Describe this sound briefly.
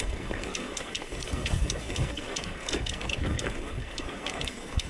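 Mountain bike riding over a rough dirt trail: tyre crunch and continual rattling of the bike and handlebar-mounted camera, with wind on the microphone.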